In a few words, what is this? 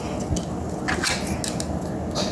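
Lego bricks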